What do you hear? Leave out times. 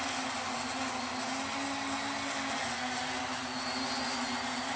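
Home-built quadcopter's electric motors and propellers buzzing steadily as it flies low, the pitch wavering slightly as the throttle shifts.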